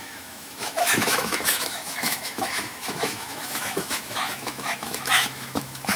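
A pug panting and scuffling about during play, with scattered small knocks and rustles starting about a second in.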